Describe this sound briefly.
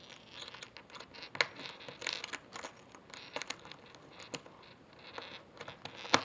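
A small new padlock being worked off by hand: faint, irregular light clicks and scratchy rustling, with a few sharper clicks.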